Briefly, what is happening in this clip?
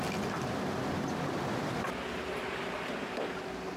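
Steady wind and sea noise aboard a sportfishing boat under way, with the low hum of the boat's engine.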